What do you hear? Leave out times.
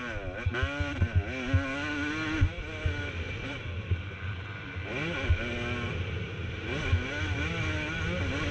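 2017 KTM 250 SX two-stroke motocross engine racing hard, its pitch rising and falling over and over as the throttle is worked and the gears change.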